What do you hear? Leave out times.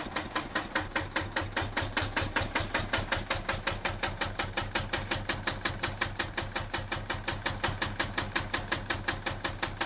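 Small diesel engine of a custom-built diesel motorcycle running with a steady, rapid clatter.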